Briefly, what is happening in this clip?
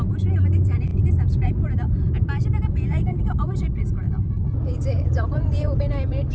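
Talking over the steady low rumble of road and engine noise inside a moving car's cabin.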